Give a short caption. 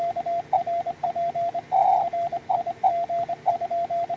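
Morse code (CW) from the homebuilt SW20 20-metre transceiver's audio: a steady tone of one pitch keyed in dits and dahs. Short patches of hissy band noise fill the gaps between words.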